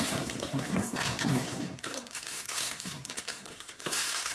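Toy packaging being torn and pulled off, the wrapping crinkling and rustling, with irregular knocks as the hard plastic container is handled on the tabletop.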